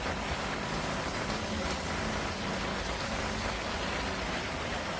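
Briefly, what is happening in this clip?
Mud-Skipper 22 hp surface-drive mud motor running at speed, pushing a jon boat, heard from on board with a steady rushing noise.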